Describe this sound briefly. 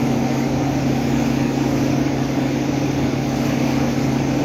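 Steady low machine hum, unchanging throughout, with an even hiss over it.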